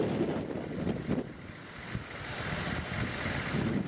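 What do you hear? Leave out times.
Gusty wind buffeting the microphone, mixed with a fast river's rushing water and the engine of a Lada Niva as the car wades out into the current.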